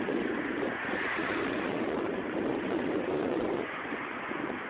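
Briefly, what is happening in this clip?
Storm-force wind buffeting the microphone: a loud, continuous rushing that swells and eases in gusts.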